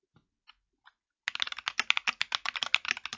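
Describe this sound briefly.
Fast typing on a mechanical keyboard at about 100 words per minute: a few light clicks.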